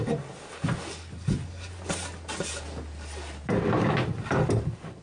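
Particleboard panels being handled and fitted together on a tabletop: a series of wooden knocks and clacks as board meets board and table, with a short scraping slide a little past two seconds in and a cluster of knocks near four seconds.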